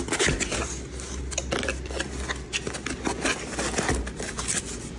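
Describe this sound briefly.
Hands opening and handling a small cardboard box and its packaging: scraping and rustling with scattered clicks and knocks.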